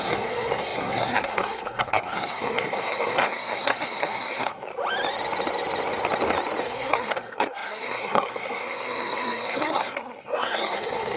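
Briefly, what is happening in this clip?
High whine of the Axial AX10 RC crawler's electric motor and gears, heard from on board as it plows snow. It cuts out briefly several times and rises in pitch each time the throttle picks up again.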